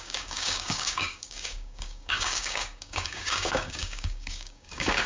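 Foil-wrapped trading-card packs crinkling and scraping as they are pulled out of a cardboard hobby box and stacked on a table. The sound is faint, a run of short, irregular crackles.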